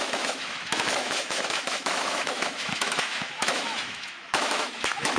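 Heavy rifle gunfire: a dense run of shots in rapid, overlapping bursts, with one especially sharp, loud crack a little past the middle.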